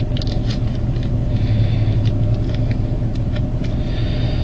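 Steady low hum of a car idling, heard from inside the cabin, with scattered small clicks and taps as small objects are handled.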